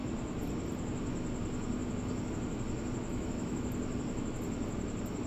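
Steady background hum and hiss with a constant low tone and no distinct events.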